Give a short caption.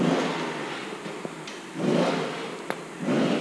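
Enduro dirt bike engine revving in short bursts with the throttle blipped repeatedly.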